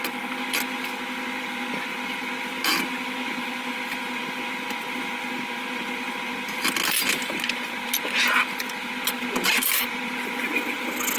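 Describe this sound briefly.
Hand-tool work on thin wooden strips.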